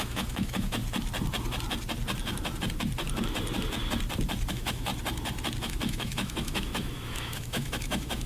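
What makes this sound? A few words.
felting needle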